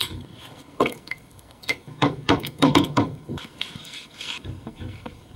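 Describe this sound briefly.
Crisp napa cabbage and bok choy being cut up on a plastic cutting board.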